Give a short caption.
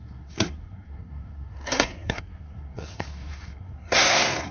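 Riding lawn mower's ignition key clicking a few times.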